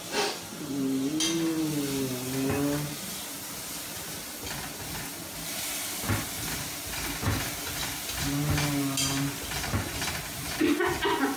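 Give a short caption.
A metal spatula knocking and scraping in a kadai while onions and spices sizzle in hot oil.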